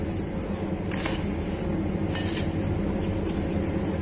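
Fingers rustling through dry ground spice powder in a stainless steel bowl: a few faint, soft rustles over a steady low hum.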